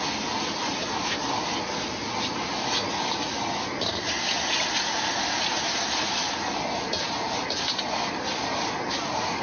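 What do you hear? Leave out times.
Gas wok burner running at full flame under a carbon-steel wok, with noodles and vegetables sizzling and steaming as they are stir-fried. A metal spatula scrapes and clinks against the wok now and then.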